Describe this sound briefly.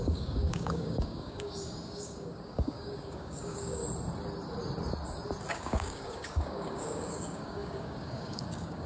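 Steady low background rumble with faint, short, high bird chirps now and then and a few soft clicks.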